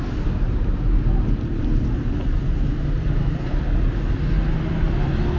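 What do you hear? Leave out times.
City street traffic: a steady rumble of cars running along the road.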